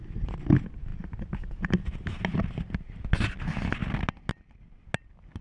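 Hammock fabric and clothing rustling and crinkling as a person shifts around in a hammock, with many sharp clicks and knocks. It goes quieter a little past three and a half seconds in, leaving a few single clicks.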